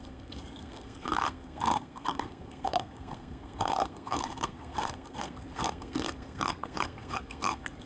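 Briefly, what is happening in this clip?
Close-miked biting and chewing of hard roasted clay chunks.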